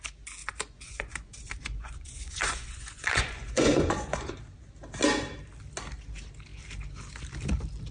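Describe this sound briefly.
Hands handling plastic slime containers and slime: irregular clicks, knocks and rustles as the cases are opened and emptied.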